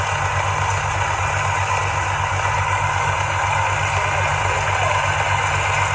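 A motor engine idling steadily, a low even hum with a fast fine pulse, under a constant hiss.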